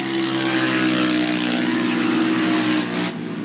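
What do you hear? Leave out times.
Racing UTV engines running together in a steady, many-pitched hum.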